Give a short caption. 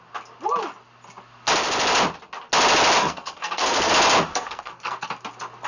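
Full-auto bursts from a CMMG Mk47 select-fire rifle in an indoor range.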